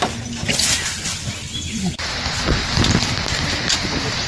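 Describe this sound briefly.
Blue-and-gold macaw bathing in a steel bowl of water: irregular splashes and wing flaps as it dips and shakes.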